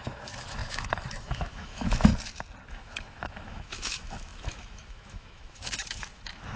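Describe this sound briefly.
A fish being reeled in and swung aboard a kayak: irregular splashes, rattles of tackle and knocks against the plastic hull.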